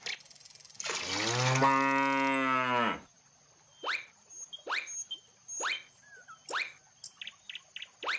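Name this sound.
cow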